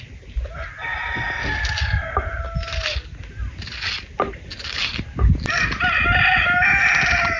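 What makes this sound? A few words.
rooster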